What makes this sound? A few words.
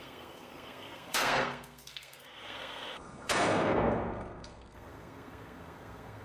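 cannon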